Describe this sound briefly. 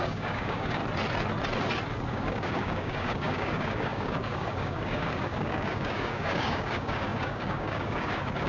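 Triumph Bonneville Speedmaster's parallel-twin engine running steadily while cruising at speed, with wind rushing over the microphone.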